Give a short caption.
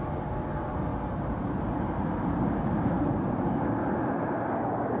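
Steady engine drone of an unseen vehicle.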